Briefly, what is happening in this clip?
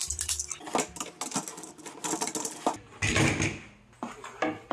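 Hands handling and fitting a hard plastic lantern-stand bracket on a plastic crate and plywood table top: a scatter of clicks, taps and knocks.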